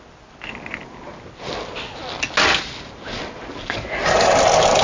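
A few faint handling sounds and one sharp knock about halfway through, then a kitchen sink tap turned on and running steadily near the end while hands are rinsed under it.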